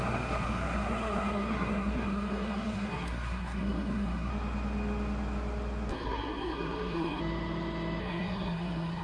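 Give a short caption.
Flatbed (rollback) tow truck running its bed hydraulics, the engine held at a raised, steady hum while the deck is tilted and slid back for loading.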